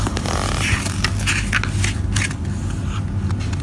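Pages of a paperback picture book being handled and turned: a scatter of soft rustles and small papery crackles over a low steady hum.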